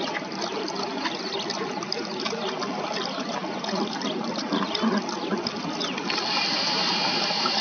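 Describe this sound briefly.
Dog lapping water from a shallow bowl: a quick run of small wet splashes.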